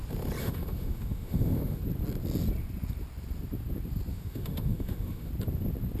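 Wind buffeting an action camera's microphone: a low, uneven rumble with a few light clicks near the end.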